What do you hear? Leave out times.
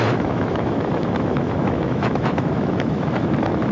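Motorcycle riding along a rough dirt road: its engine runs under heavy wind buffeting on the microphone, with sharp knocks from bumps in the road.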